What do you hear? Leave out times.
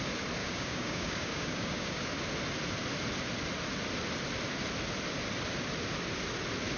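Reservoir bellmouth overflow spillway in full flood: a steady, loud rush of water pouring over the rim and down the shaft.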